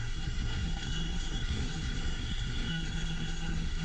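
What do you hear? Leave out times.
Cockpit noise of a CH-47F Chinook tandem-rotor helicopter in flight: the steady, loud drone of its twin T55 turboshaft engines and rotors, with a constant high-pitched whine from the transmissions layered over a low rumble.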